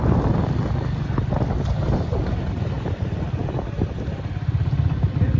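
Motorcycle engine running as it rides along, a steady low rumble, with wind buffeting the microphone.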